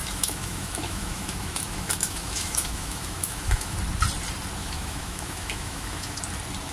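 Corn-flour-coated chicken pieces deep-frying in a pot of hot oil: a steady sizzle with scattered crackling pops, as more pieces are dropped in.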